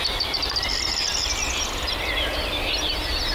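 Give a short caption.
Several wild birds singing together, with many short chirps and trills overlapping throughout, over a steady low rumble.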